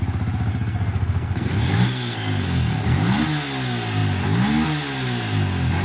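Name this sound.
motorcycle engine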